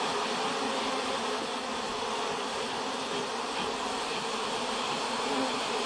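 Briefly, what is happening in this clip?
Honeybee colony buzzing steadily over an open hive of exposed comb.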